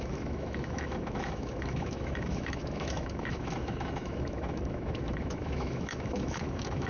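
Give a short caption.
Mitsubishi Pajero Mk2 crawling over a rocky dirt track, heard from inside the cab.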